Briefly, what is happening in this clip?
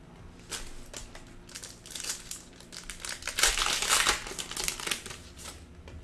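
Foil trading-card pack wrappers crinkling as Donruss Optic baseball packs are slit open and emptied one after another.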